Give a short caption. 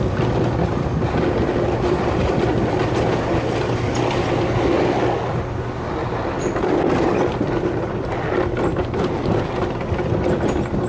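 Riding lawn mower's small engine running steadily as the mower drives along.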